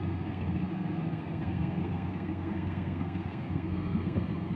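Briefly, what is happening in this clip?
Kubota combine harvester's diesel engine running steadily with a low drone as the machine drives across the field.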